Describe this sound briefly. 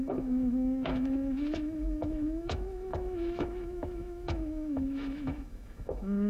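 A low buzzing drone whose pitch slowly wanders up and down.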